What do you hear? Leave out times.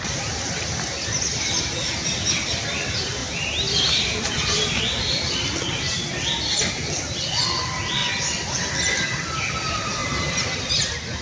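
Several birds chirping with short, high calls, scattered throughout over steady outdoor background noise.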